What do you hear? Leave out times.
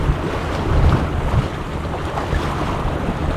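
Small waves washing and splashing against shoreline rocks, with wind rumbling on the microphone.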